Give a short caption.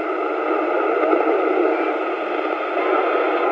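CB radio receiver on channel 28 giving a steady hiss of static through its speaker, with no station coming through.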